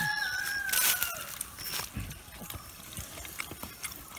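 A rooster crowing once: one held call of about a second and a half near the start that drops in pitch at the end.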